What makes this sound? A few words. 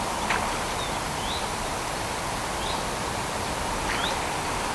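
bird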